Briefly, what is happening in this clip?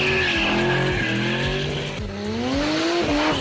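Drift car engine held at high revs with the tyres squealing as the car slides.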